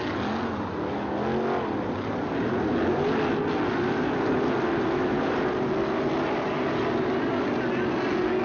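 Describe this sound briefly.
A pack of winged sprint cars with V8 engines running on track, the engine pitch wavering up and down as the cars circle.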